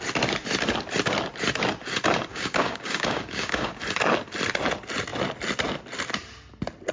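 Hand-operated spinning food chopper (Mainstays 4-cup) worked in quick repeated strokes, about three a second, its blades whirring and chopping through onion, green chilli and tomato in the plastic bowl. The strokes stop about six seconds in, followed by a couple of clicks.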